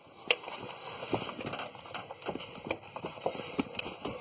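Ratcheting wrench clicking in short, irregular runs of small metallic ticks, about three or four a second, as it turns a long socket to back out an engine oil pressure sensor. There is one sharper click about half a second in.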